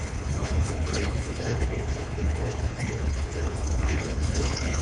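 A bus's diesel engine running steadily at cruising speed, with road and tyre noise, heard inside the cabin as a low, even rumble.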